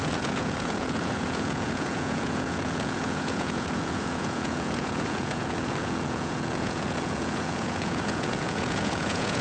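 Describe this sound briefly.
Weight-shift trike ultralight in flight: its engine and propeller drone steadily with a constant pitch, under heavy wind rush on the microphone in the open cockpit.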